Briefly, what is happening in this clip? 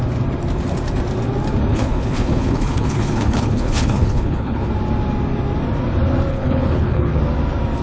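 Volvo B11RT coach's 11-litre six-cylinder diesel engine pulling hard, heard from inside the cabin.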